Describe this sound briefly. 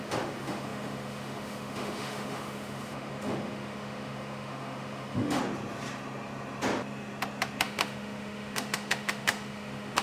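Kitchen work sounds over a steady low appliance hum: scattered knocks and clatter of utensils and trays on a work surface.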